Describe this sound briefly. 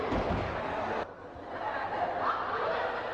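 A gym full of children cheering and chattering all at once.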